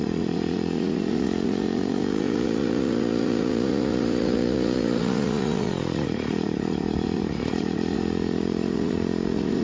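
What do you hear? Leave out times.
Motorcycle engine running under way.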